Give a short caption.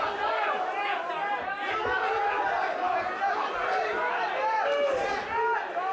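Spectators around the cage shouting and talking over one another: many overlapping voices, none clear on its own.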